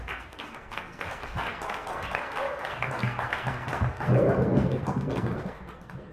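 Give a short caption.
Small audience applauding as the next singer comes on.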